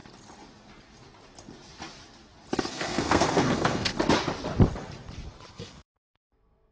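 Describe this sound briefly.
A wire display bin full of plastic play balls rattles as someone climbs it.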